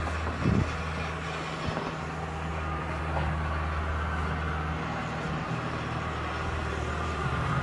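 Compact tractor's engine running steadily at a constant speed.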